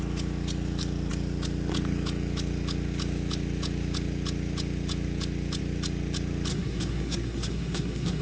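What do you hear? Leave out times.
Weathertec 10-67 impact sprinkler running, its drive arm clacking in a rapid, even ticking against the water jet.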